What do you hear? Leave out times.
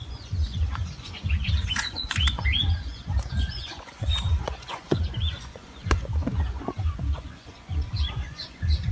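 Birds chirping and calling over a low, fluttering rumble that buffets the microphone throughout.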